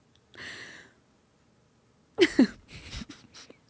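A woman laughing almost silently: a breathy exhale, then a short louder burst of laughter about two and a half seconds in, trailing into a few smaller breaths.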